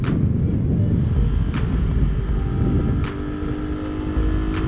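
Motorcycle riding at speed, recorded by a camera on the bike or helmet: heavy wind rush over the microphone with the engine running underneath. Sharp ticks come about every second and a half, and a steady tone sets in about three seconds in.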